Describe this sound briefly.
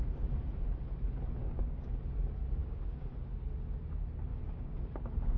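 Jeep engine running at low speed on a rough dirt track, with wind buffeting the hood-mounted camera's microphone and occasional small clicks from the road.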